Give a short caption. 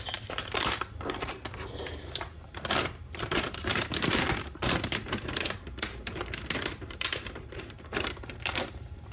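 A plastic zipper food pouch crinkling and rustling as it is handled, with many small clicks and a few louder knocks.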